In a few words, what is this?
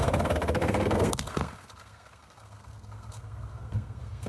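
skateboard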